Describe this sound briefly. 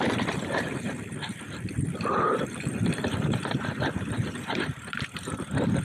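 Mountain bike being moved by hand over a stony trail, with footsteps.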